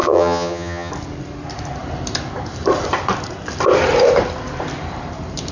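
A spoon stirring soft, ghee-laced dal khichdi in a pan: a few soft wet squelches and light knocks at irregular moments, the loudest near the start and about four seconds in.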